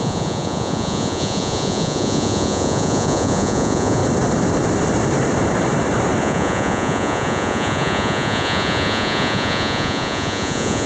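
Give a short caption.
North Sea surf: waves breaking and washing up over a flat sand beach as a steady, even rush.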